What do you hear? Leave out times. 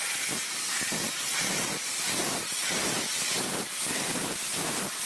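Narrow-gauge steam locomotive Countess pulling away.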